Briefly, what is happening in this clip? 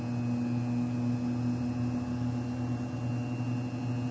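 Beckman J2-21 refrigerated centrifuge spinning up with its JA-20 rotor from about 13,000 toward 20,000 rpm: the drive whine rises slowly and steadily in pitch and grows a little louder, over a steady low hum.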